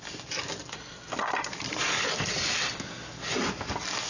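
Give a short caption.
A knife chopping a crisp, hard fennel bulb on a plastic cutting board: irregular crunchy cuts and knocks of the blade on the board.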